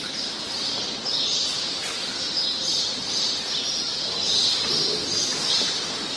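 Many small birds chirping together in a dense, continuous chorus that swells and fades in waves.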